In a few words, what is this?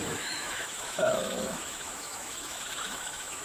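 animal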